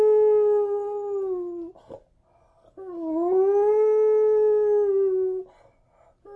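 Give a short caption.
A canine howling.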